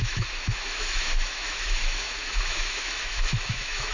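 Flowing cave stream rushing steadily, with a few short low thuds in the first second and again near the end.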